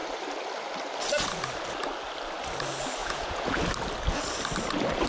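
Shallow, stony stream running and rippling close by. There is a sharp splash or knock about a second in, and scattered light ticks and low thumps in the second half.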